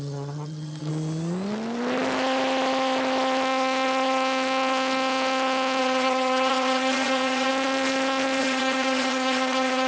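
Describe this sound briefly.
Electric motor and propeller of a Parkzone T-28 RC plane in flight, heard from a camera on board.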